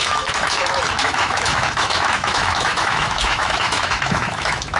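Crowd applauding, a dense patter of many hands clapping that stops near the end.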